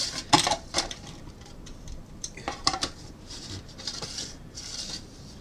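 Plastic top piece of a cool-mist humidifier being turned and shifted on its body: scattered light plastic clicks and short rubbing scrapes of plastic on plastic.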